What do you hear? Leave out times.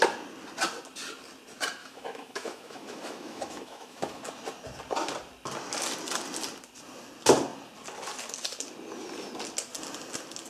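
Cardboard phone box and its plastic wrapping being handled and opened: irregular crinkling and rustling of plastic and paperboard, with sharp clicks and taps scattered through.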